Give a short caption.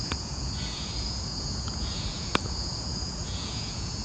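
A steady high-pitched insect chorus, crickets and the like.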